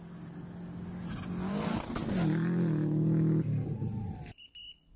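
Rally car at full throttle on a gravel stage: the engine note climbs as it approaches, peaks with a burst of noise as it passes about two seconds in, then holds high revs while pulling away. The sound cuts off abruptly about four and a half seconds in.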